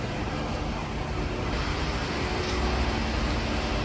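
Makino A55 horizontal machining center running: a steady mechanical hum and hiss with a low rumble, the hiss growing louder about two seconds in.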